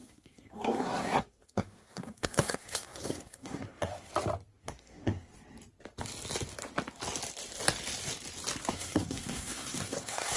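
A small cardboard subscription box being torn open by hand: irregular ripping and scraping, then plastic wrapping crinkling, which grows denser near the end.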